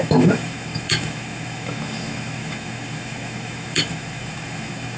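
A few sharp clicks of a computer mouse, three of them spread out over several seconds, against near-silent room tone.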